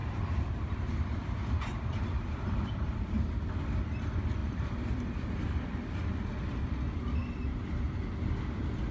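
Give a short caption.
Freight cars of a passing train rolling by: a steady rumble of steel wheels on the rails.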